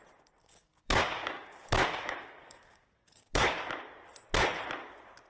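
Four shots from a semi-automatic pistol, fired in two pairs: two shots under a second apart, then after a pause of about one and a half seconds two more about a second apart. Each shot cracks sharply and dies away in a short echo.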